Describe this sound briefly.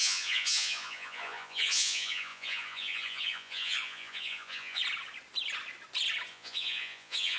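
Several budgerigars (pet parakeets) chattering and warbling in a constant stream of chirps.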